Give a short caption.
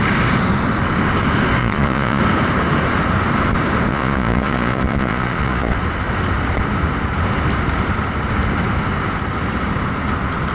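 BMW motorcycle riding a rough dirt track, heard on board: steady engine and wind noise.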